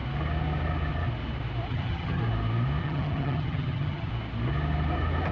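A 4x4's engine revving up and down repeatedly under load as a vehicle is driven and pushed through deep floodwater.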